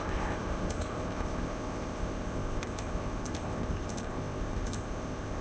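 A few faint, sharp computer mouse clicks at irregular intervals, several of them doubled, over a low steady hum.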